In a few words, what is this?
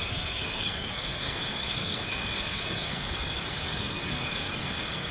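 insect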